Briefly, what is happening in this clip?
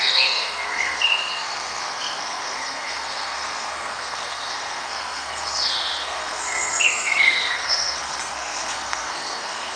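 Woodland birdsong: several birds singing short, high, varied phrases that overlap and come and go, over a steady faint background hiss.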